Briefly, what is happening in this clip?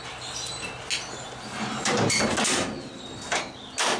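Steel hood of a 1964 Pontiac GTO being lowered and shut.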